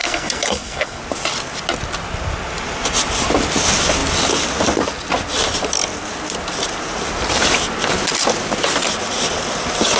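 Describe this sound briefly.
Irregular small clicks, taps and scrapes of a tool and hands working at brittle plastic windshield washer nozzles clipped into the underside of a car hood, trying to pry them out.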